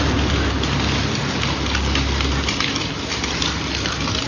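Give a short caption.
Street ambience during a handheld walk with a dog on a leash.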